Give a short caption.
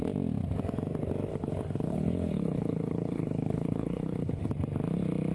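Dirt bike engine heard close up from the rider's helmet, revving up and dropping back over and over as it accelerates and eases off over the jumps and ruts.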